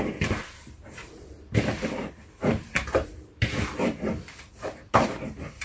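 A hand kneading and squeezing soft flour-and-salt Play-Doh dough in a plastic mixing bowl, the dough pressing and rubbing against the bowl in short, irregular strokes about once a second.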